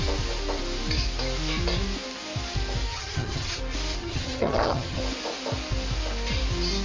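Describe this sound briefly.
Julienned green pepper and bamboo shoots sizzling in hot oil in a wok while a ladle stirs and tosses them, with a few louder scrapes of the ladle against the wok.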